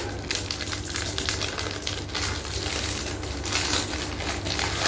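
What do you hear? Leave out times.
Plastic ice-cream bar wrapper crinkling in irregular crackles as it is handled and torn open.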